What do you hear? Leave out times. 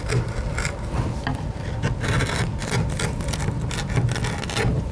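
Hand carving gouge cutting into walnut, scooping out a spoon bowl: irregular scraping strokes as shavings come off, with a couple of sharper clicks.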